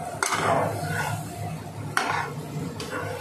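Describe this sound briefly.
Scrambled eggs and rice being stirred and scraped in a pan, with irregular clinks and scrapes of the utensil against the pan over a light sizzle of frying.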